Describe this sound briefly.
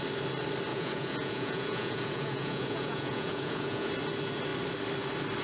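Robinson R66's Rolls-Royce RR300 turboshaft engine running steadily with the helicopter on the ground, a constant turbine whine over the rotor's steady hum.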